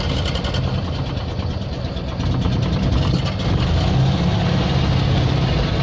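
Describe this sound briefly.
Steyr-Puch air-cooled flat-twin engine of an Invacar Model 70 invalid carriage running steadily, heard from inside the small cabin as the three-wheeler drives along.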